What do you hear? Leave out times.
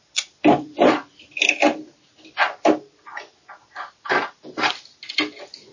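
Irregular clicks, taps and light knocks of hands handling wires and a circuit board inside the metal chassis of a CRT monitor.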